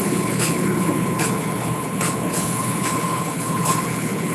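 Automatic tunnel car wash machinery running: hanging cloth wash strips swishing in a repeating rhythm a little more than once a second over a steady hum and whine of motors and water spray, heard from inside the car.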